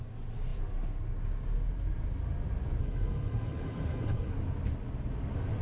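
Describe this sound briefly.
Cab noise of a Hino 500 truck's diesel engine pulling at low speed, a steady low rumble whose note shifts a few times.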